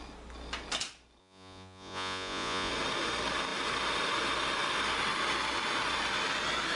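Handheld gas torch flame hissing steadily, heating a copper tube and brass fitting coated in solder paste to sweat the joint. It comes in about two seconds in, after a brief click and a short gap.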